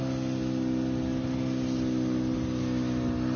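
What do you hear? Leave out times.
Small motorboat's engine running steadily at speed, a loud drone whose pitch steps up or down slightly a few times, over the hiss of water rushing past the hull.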